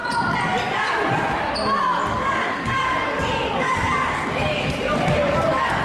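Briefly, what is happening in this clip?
A basketball being dribbled on a hardwood gym floor during play, with the thuds echoing in a large gym, over a steady mix of spectators' voices and shouts.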